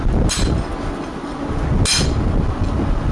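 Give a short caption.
Hand hammer striking a red-hot iron bar on a steel anvil.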